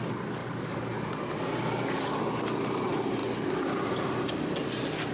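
Distant motor vehicle engine running steadily, swelling as it passes about halfway through and then easing off, with a few faint light clicks.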